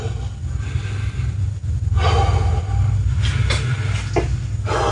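A man breathing hard between jump-rope sets, with loud exhales about every three seconds as he catches his breath. Two light clicks come about three and four seconds in.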